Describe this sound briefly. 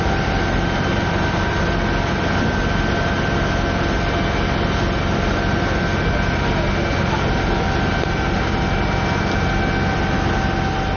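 Emergency vehicles' engines and equipment running at a standstill: a steady loud drone with a constant high whine over it.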